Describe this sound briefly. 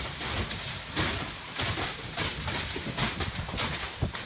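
Water rushing from the smooth-bore nozzle of a charged 2.5-inch attack hoseline, the stream spattering against the ceiling and walls with a steady hiss broken by irregular cracks and knocks.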